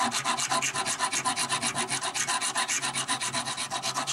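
Flat hand file rasping the remains of old lining off a steel Solex drum brake shoe, in quick, evenly spaced back-and-forth strokes.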